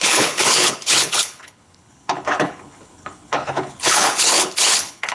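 DeWalt cordless driver with a long extension spinning bolts out of a car's air box, running in several short bursts.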